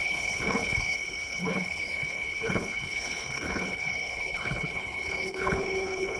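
Night insect chorus of crickets, a steady high trilling, with a frog calling about once a second. A steady low tone joins about four and a half seconds in.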